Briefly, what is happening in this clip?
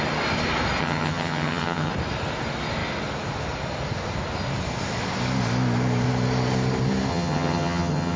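Boeing 767-300 freighter's jet engines running loud and steady at close range, with a high steady whine over the noise.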